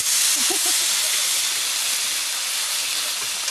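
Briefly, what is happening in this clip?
Food frying in a hot pan with a steady sizzling hiss, as spattering oil and juices cook off.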